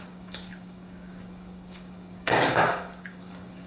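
Close-up seafood-boil eating sounds: a few faint wet mouth clicks, then one loud, sudden crunching eating noise about two and a half seconds in that lasts about half a second. A steady low hum runs underneath.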